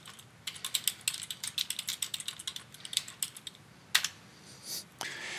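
Computer keyboard being typed on: quick runs of faint key clicks for about four seconds, then a single louder click a little later.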